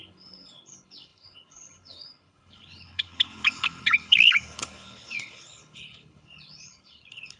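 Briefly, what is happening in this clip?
Striated grassbird singing.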